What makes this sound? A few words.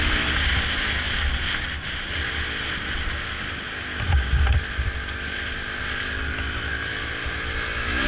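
dirt bike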